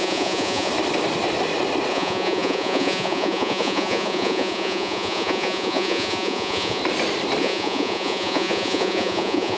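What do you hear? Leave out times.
JR Freight container train hauled by an EF210 electric locomotive passing close by. The wheels of the container wagons make a continuous rumble and clickety-clack over the rail joints.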